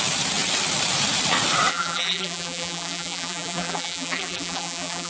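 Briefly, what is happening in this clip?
Sliced tomatoes, shallots and ginger sizzling in hot oil in a wide metal wok, with a steady hiss, while a wooden spatula stirs and scrapes them around the pan.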